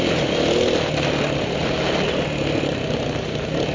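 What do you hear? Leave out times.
Honda CRF230 dirt bike's single-cylinder four-stroke engine heard from on board, revving up and easing off again and again as it is ridden along a rough trail, with several rising pulls through the gears.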